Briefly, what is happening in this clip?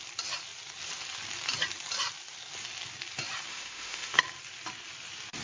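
Beech mushrooms, sliced mushrooms and carrot sizzling in hot oil with ginger in a wok as they are stir-fried, with a steady hiss.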